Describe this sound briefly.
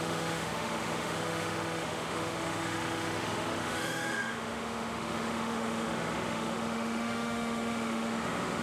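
Riding lawn mower engine running steadily as the mower drives slowly across the shop floor.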